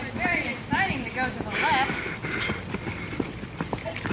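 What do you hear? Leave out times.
A horse's hoofbeats on a dirt arena floor as it moves on the lunge, heard as scattered soft knocks.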